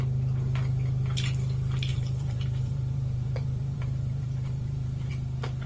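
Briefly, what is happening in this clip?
Soft mouth sounds of eating and drinking: chewing and sips of leftover soup broth from a bowl, with scattered small clicks, over a steady low drone.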